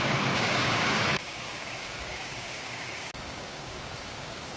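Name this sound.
stream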